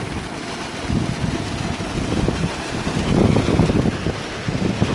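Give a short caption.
Heavy stream of water gushing from a solar-powered tube well's discharge pipe and splashing into an earthen channel, with wind buffeting the microphone.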